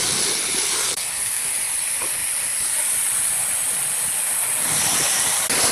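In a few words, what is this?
angle grinder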